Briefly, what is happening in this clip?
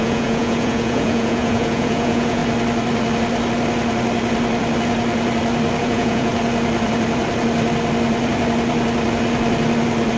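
Electric stand mixer running, its wire whisk beating egg whites to a meringue in a stainless steel bowl: a steady motor hum.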